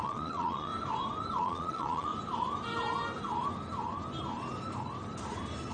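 A siren going in a quick up-and-down yelp, about two rises and falls a second, over the faint sizzle of oil in a frying pan where beef shami kababs are shallow-frying.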